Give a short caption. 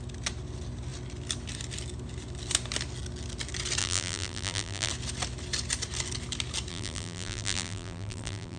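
Folded paper pieces being handled and pressed together, giving short, scattered rustles and crinkles.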